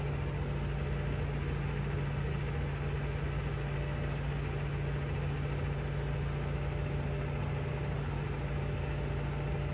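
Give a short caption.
Hitachi ZX170W wheeled excavator's diesel engine running steadily while the machine slews and works its boom and arm.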